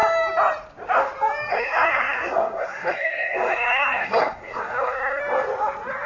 A pack of Alaskan Huskies barking and whimpering.
animal, bark, barking, canine, crying, dog, dogs, howl, pack, puppy, whimpering, whining, woof